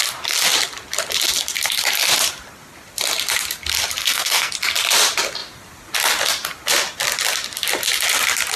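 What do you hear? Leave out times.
Plastic wrapper of a small chilli-challenge packet crinkling as it is handled and pulled at by hand, in irregular crackly bursts with a couple of short pauses.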